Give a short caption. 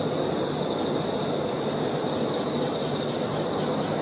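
Autumn insects, crickets among them, chirping in a steady high trilling chorus.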